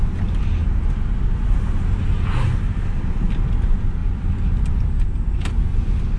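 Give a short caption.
Inside the cabin of a 2022 Mitsubishi Xpander Ultimate CVT climbing a hill in Ds: a steady low rumble of engine and road noise, with a few faint ticks.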